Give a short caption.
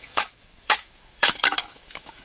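Cleaver chopping into an upright bamboo tube on a round wooden chopping block: sharp single knocks in runs of several.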